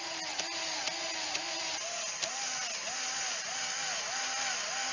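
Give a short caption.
Small electric motor in a LEGO Technic model driving the pneumatic pump through plastic gears: a steady whine with a regular pulsing.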